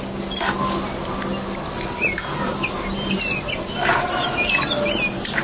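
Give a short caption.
Steady high insect drone, like crickets, with scattered bird chirps, broken by frequent short knocks and clicks of things being handled, which are the loudest sounds.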